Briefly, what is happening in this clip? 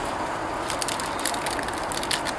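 Thin plastic bag crinkling and crackling in quick, irregular clusters as a model locomotive is pulled out of it by hand, over a steady background hiss.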